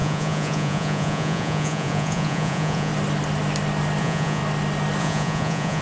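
Steady low hum and water noise of running aquarium equipment, with a few faint clicks near the end.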